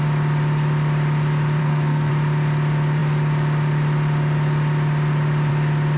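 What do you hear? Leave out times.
Old belt-driven circular sawmill running: the drive and the spinning head saw make a loud, steady hum that holds the same pitch throughout, with no change in load.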